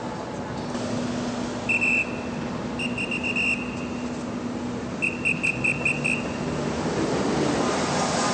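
City street traffic with a steady low engine hum. A vehicle passing swells the noise about eight seconds in. Several quick runs of short, high-pitched beeps or chirps sound in the first half.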